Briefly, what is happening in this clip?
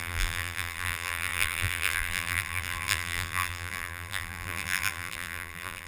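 Water rushing and splashing past a Hobie catamaran's hulls as it sails fast, with wind buffeting the microphone and scattered short knocks and taps.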